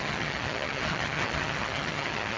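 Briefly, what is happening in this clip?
Fountain jet splashing into a pond and water spilling over low stone weirs: a steady rushing of water.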